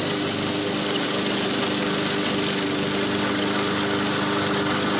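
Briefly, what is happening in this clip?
Walk-behind gasoline lawn mower's small engine running steadily at full throttle while mowing grass.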